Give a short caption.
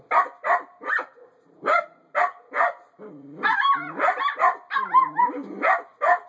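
Dog barking in quick runs of short, high barks.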